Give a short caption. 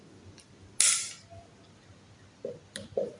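Pliers and copper wire handled at close range: a few short snips, clicks and scrapes.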